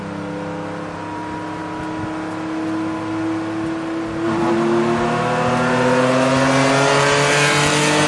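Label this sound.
race car engine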